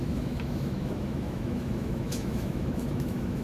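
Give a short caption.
Steady rumble of a moving train, heard from on board, with a few faint rattles.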